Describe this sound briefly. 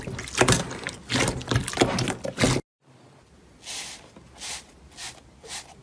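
Hands squishing, pressing and pinching slime, making dense crackling and popping clicks in bursts.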